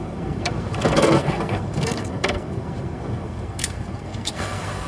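Scattered clicks, knocks and rattles from an aluminum fishing boat and the rods and tackle aboard, over a low steady hum, with a louder rattle about a second in.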